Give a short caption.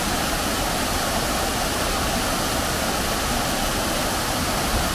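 Revson Fountain's water jets splashing down into their basin: a steady rush of falling water.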